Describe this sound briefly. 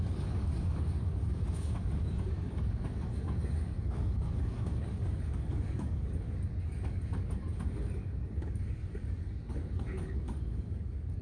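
Steel gondola freight cars rolling slowly past on the rails.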